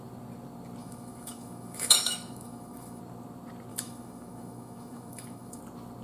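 A brief clatter of cutlery against a dinner plate about one and a half seconds in, and a small tap a couple of seconds later, over a faint steady room hum.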